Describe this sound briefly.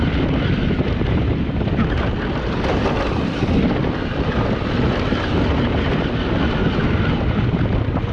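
Small single-cylinder motorcycle engine running while riding, its pitch rising and falling with the throttle, under heavy wind buffeting on the microphone.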